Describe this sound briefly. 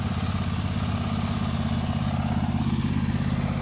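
An engine running steadily at a constant speed, a low even hum with no change in pitch, with a couple of faint clicks along the way.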